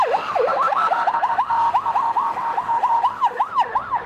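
Police car siren wailing in a fast up-and-down yelp, about four sweeps a second. A steady tone joins it from about a second in until nearly the end.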